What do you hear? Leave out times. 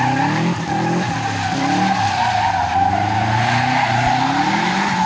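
A first-generation Subaru Impreza's flat-four engine revving up and down while its tyres squeal without a break as the car drifts in circles on asphalt.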